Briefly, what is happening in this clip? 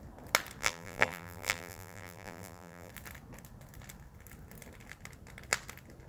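Wood campfire crackling.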